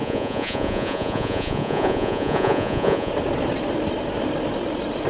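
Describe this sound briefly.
Milling machine cutting a welded aluminium motorcycle cylinder head with an end mill: a loud, steady, dense machining noise with a few sharper scrapes.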